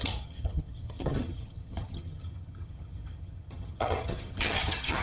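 Handling noises as a wooden trading-card box is opened and a sealed card pack is lifted out and set down on a table mat: a few soft knocks, then a louder handling noise about four and a half seconds in. A steady low hum runs underneath.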